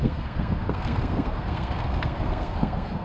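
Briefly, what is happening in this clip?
Wind buffeting the microphone of a camera on a fishing kayak over water slapping against the hull, with occasional sharp clicks.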